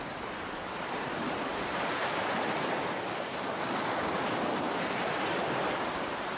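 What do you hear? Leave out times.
Small waves breaking and washing up a sandy beach.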